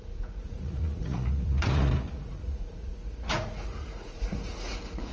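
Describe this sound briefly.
A room door opening or shutting.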